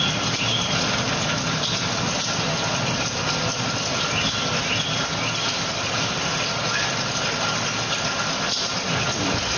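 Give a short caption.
Recorded soundscape played over a theatre sound system.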